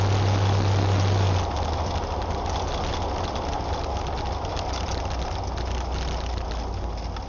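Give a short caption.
A car's engine and tyre noise heard from inside the cabin.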